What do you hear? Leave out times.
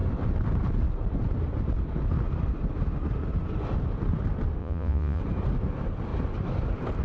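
Wind buffeting the microphone of a scooter riding at road speed, with the scooter's engine faintly underneath, humming and slowly shifting in pitch.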